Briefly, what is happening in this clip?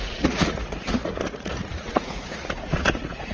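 Mountain bike riding a rough trail: tyres rumbling over dirt and rocks, the bike rattling and clicking over bumps, with wind buffeting the microphone in irregular surges.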